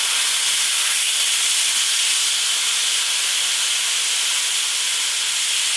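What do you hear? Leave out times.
Hitbox HBC45 plasma cutter cutting steel plate.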